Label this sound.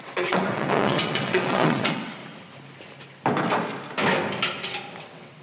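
vault door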